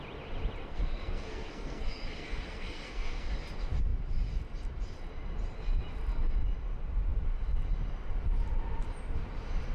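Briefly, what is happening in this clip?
High Capacity Metro Train, an electric suburban multiple unit, running past along the tracks with a low, uneven rumble.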